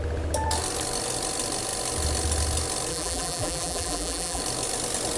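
Yaesu FT-991 transceiver running its internal automatic antenna tuner on the 40-metre band: a short beep as the tune button is pressed, then a steady rushing hiss from the rig as it transmits and tunes.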